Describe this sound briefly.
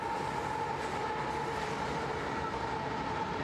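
Union Pacific GE C45AH locomotives' air horn blowing for a grade crossing: a short blast, a long one.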